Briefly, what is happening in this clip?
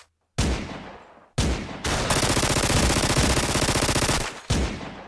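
Several sharp clicks.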